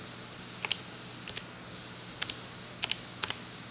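Keys of a TI-84 Plus Silver Edition graphing calculator being pressed one at a time: about eight short plastic clicks at an uneven pace, some in quick pairs, as an expression is typed in.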